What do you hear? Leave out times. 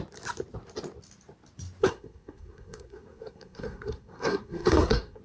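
Cardboard packaging being opened by hand: scattered clicks and scrapes as the box flap is worked open.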